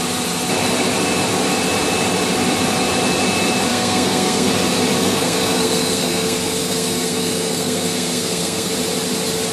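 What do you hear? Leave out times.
Paper-roll slitter-rewinder running steadily.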